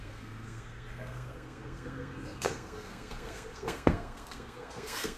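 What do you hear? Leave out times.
O-Pee-Chee Platinum hockey card boxes and foil packs being handled and opened on a table: scattered knocks and clicks of cardboard, with crinkling and tearing of wrappers.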